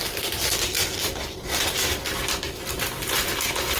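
Crinkling of a glitter-coated double-sided adhesive sheet being handled and pulled at after it has stuck to itself, in irregular rustles, with a louder crackle at the start and another near the end.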